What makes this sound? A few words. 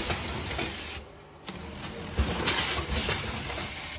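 packaging machine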